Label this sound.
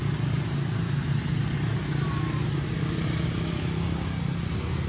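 vehicle engine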